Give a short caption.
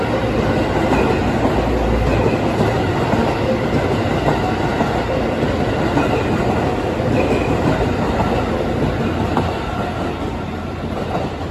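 JR West 225-series and 223-series electric train pulling away from the platform.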